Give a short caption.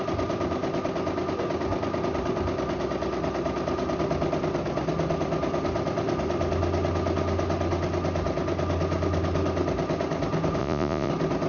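CNY E900 portable embroidery machine stitching out a design: the needle runs in a fast, even clatter over a steady mechanical hum as the hoop carriage moves the fabric.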